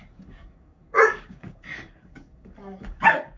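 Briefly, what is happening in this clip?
Dogs barking during rough play: about a dozen short, sharp barks spread out with gaps between them, and panting in between.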